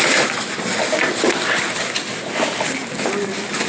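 Scattered rustles and light handling clicks as MAST anti-shock trousers are wrapped around a patient's left leg.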